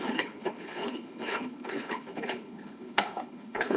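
Plastic retaining ring of a motion-sensor ceiling lamp being twisted off its textured glass shade: a run of small clicks and scrapes, with a sharper click a little after three seconds.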